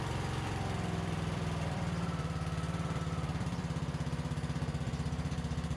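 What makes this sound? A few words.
lawn tractor engine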